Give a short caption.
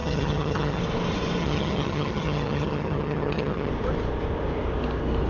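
Steady engine drone of a vehicle under way, with a constant low hum and a faint steady tone above it.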